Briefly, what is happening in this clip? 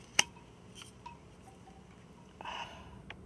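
Tarot cards being handled.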